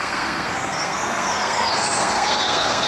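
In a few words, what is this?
birds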